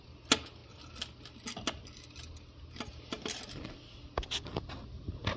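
Metal costume jewelry clinking and jingling as a necklace and its hang tag are handled: a run of small sharp clicks, the sharpest about half a second in.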